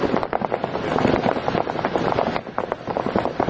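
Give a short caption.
Wind buffeting the microphone during a parachute descent.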